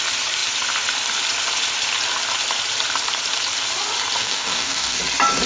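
Raw boneless chicken pieces sizzling steadily in hot oil with fried garlic in a steel kadai, just added to the pan. A wooden spatula stirs and scrapes against the metal near the end.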